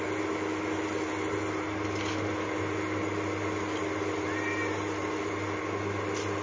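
Steady electrical hum with a constant tone and fan whir from an induction cooktop heating a stainless steel kadhai, with faint light rustles and taps as grated dry coconut goes into the pan and is turned by hand.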